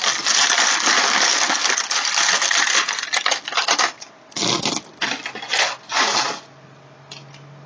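Small charms and rune stones rattling and clinking together in a clear plastic tub as a hand stirs through them, a dense run of fast clicks that thins to scattered clinks about halfway through and stops near the end.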